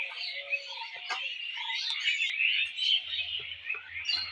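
Many birds chirping and twittering at once, a continuous chorus of short high calls.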